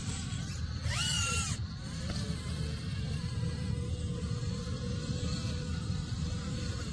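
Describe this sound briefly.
Small electric motors and gears of 1/10-scale RC rock crawlers whining faintly as the trucks creep over rocks.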